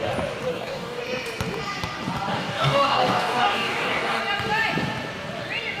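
Children's indoor soccer on a hardwood gym floor: soccer balls thud and bounce on the boards amid running feet, with children's high voices calling out.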